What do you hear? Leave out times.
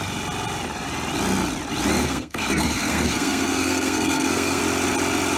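Old Yamaha electric trolling motor running on the bench with no load, its electric motor whining and the plastic propeller spinning freely in the air.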